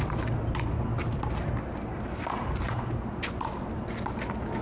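Paddleball rally: a string of sharp, irregular smacks as paddles strike the rubber ball and the ball rebounds, with players' footsteps shuffling on the court and a steady low background hum.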